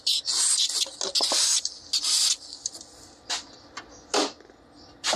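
Brittle, aged plastic fuel injector connector being worked and pried at by hand: scratchy rasping and scraping for the first couple of seconds, then a few sharp plastic clicks and cracks, the loudest about four seconds in. The old plastic is cracking as it is forced.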